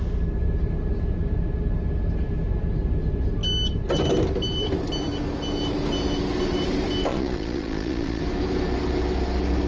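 Class 172 Turbostar diesel multiple unit rumbling steadily, with its door warning sounding as a run of short high beeps for about four seconds, starting about three and a half seconds in. The sliding door opens with a thud just after the beeps begin.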